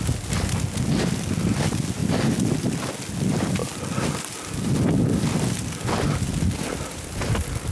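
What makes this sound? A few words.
footsteps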